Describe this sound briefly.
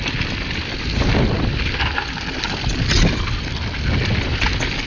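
Mountain bike rolling down a rocky trail: tyres running over loose stones and gravel, with frequent sharp knocks and rattles over bumps and wind buffeting the microphone.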